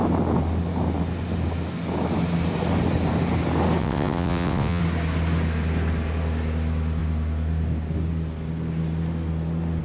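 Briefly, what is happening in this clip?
Wind buffeting the microphone over a steady low hum.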